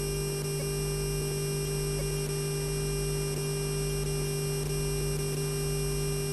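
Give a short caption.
Steady electrical mains hum over hiss, with a few constant tones and no other sound.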